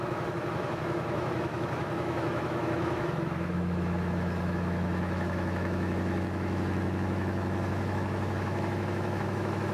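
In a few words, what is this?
truck engine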